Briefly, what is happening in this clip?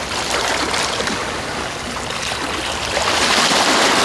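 Ocean waves washing in and receding.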